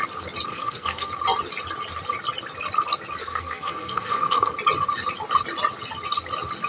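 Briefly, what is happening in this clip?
Mutton curry bubbling and sizzling in an aluminium pressure cooker pan as it is slow-fried with its spices, a faint crackle of small pops and ticks. A thin steady whine runs underneath.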